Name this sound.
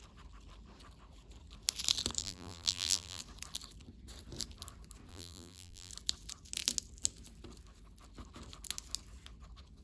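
lettuce leaf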